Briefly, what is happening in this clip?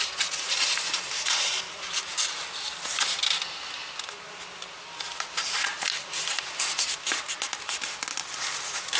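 A square sheet of origami paper being folded by hand: irregular rustling and crinkling, with sharper crease snaps as the folds are pressed down.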